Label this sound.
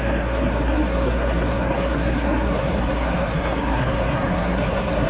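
combine harvester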